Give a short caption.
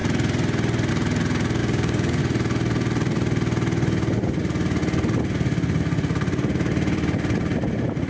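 Engine of a small wooden motor boat running at a steady speed while under way, an even, unchanging drone.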